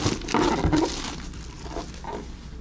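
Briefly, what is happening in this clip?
Plastic shrink-wrap being torn and crinkled off a cardboard trading-card hobby box, in irregular rustles, with a few knocks as the box is handled.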